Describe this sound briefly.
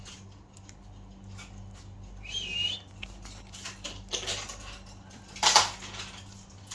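Budgerigars pecking seed from an open hand, with scattered small clicks and a few short chirps.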